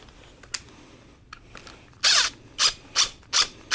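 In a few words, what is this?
power driver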